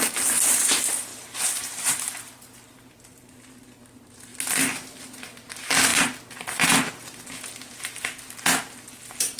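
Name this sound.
packaging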